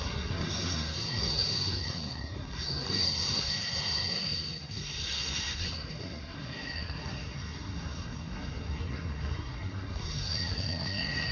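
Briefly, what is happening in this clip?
Union Pacific double-stack intermodal train's container well cars rolling past at close range: a steady heavy rumble of wheels on rail.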